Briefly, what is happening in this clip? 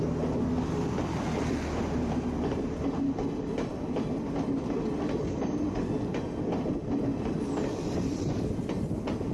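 Sri Lanka Railways Class S12 diesel multiple unit passing close by: a steady rumble of the carriages with the wheels clacking over the rail joints.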